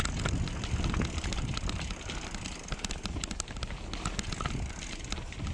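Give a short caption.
Mountain bike descending a dirt trail: a steady low wind rumble on the microphone, with the bike clattering and rattling over rough ground throughout.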